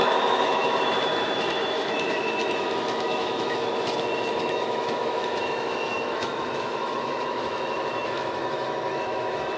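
Model Class 59 diesel's DCC sound decoder playing an EMD two-stroke diesel engine sound through the model's small speaker as the loco pulls away. It is slightly louder at first, then holds steady, with faint regular clicks from the wagons' wheels on the track.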